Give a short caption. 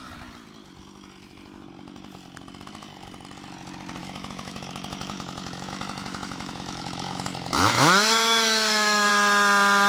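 Husqvarna 560XP two-stroke chainsaw idling with a short throttle blip.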